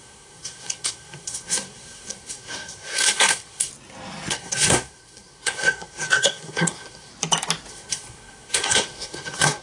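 Hands handling a plywood cat house: irregular knocks, taps and light clicks of wood and a small metal fitting, with short quiet gaps between them.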